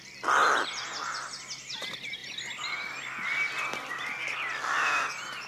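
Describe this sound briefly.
A rook colony calling.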